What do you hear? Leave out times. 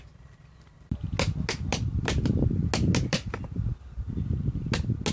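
Hard-shelled wood apples being knocked to crack them open.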